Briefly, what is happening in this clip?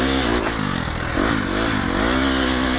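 KTM dirt bike engine revving under load on a steep, rocky hill climb.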